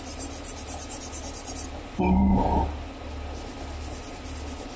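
Pencil scratching on sketchbook paper in quick, faint, rhythmic strokes. A short, louder low sound comes about two seconds in.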